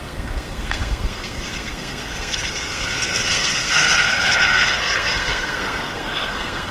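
Turbine engine of a Falcon 120 radio-controlled model jet flying past: a jet whine that swells to its loudest a few seconds in, then drops in pitch and eases off as the jet passes.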